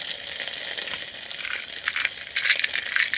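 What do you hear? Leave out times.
Chicken pan-frying in oil in a lidded pan, a steady sizzle.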